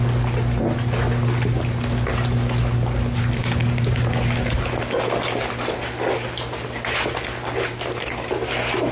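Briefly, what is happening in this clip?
A litter of five-week-old puppies eating and moving about: faint scattered chewing, clicks and small puppy noises over a steady low hum.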